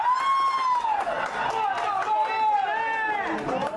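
Excited shouting voices with long, drawn-out calls that rise and fall in pitch, pitched high and overlapping.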